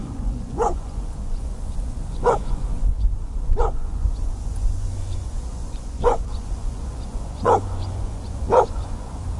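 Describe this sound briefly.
A dog barking in a field recording.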